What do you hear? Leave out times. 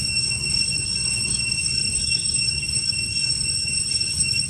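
Steady, high-pitched insect drone of the kind cicadas make, holding one unchanging whine with no breaks, over a low rumble.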